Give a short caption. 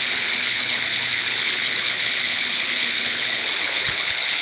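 An N gauge model train's small electric motor whirring steadily as it runs along the track, swelling briefly a couple of times.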